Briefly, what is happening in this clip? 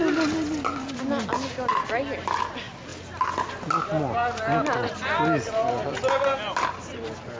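Pickleball paddles striking a hard plastic ball.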